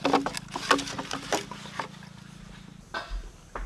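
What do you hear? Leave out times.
Dry bamboo poles clattering and knocking together as they are picked up and handled.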